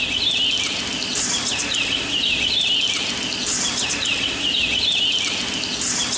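Outdoor nature ambience: clusters of short, high chirping calls repeated every second or so over a steady hiss.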